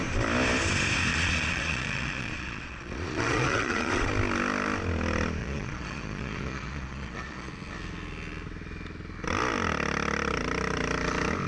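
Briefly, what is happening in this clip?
KTM dirt bike engine running under the rider, revving up and falling back repeatedly as the throttle is worked.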